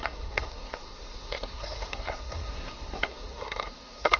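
Light, irregular clicks and taps of cooked yabby tails and claws being moved and set down on a white camping plate, about a dozen in all, with a sharper click near the end.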